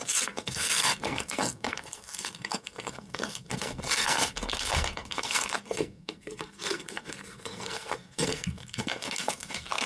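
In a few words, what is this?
candy wrapper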